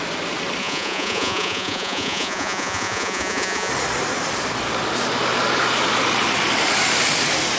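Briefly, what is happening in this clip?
Steady city traffic noise.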